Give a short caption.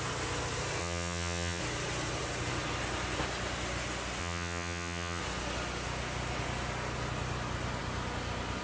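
Engine-driven sawmill running steadily, its engine drone under the noise of the saw working a log.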